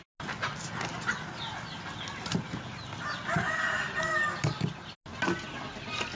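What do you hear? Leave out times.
A cleaver scrapes and knocks on a wooden chopping board as a whole fish is scaled and cut open.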